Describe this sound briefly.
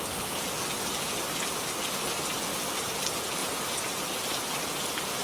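Steady rain falling on foliage: an even hiss with scattered fine drop ticks.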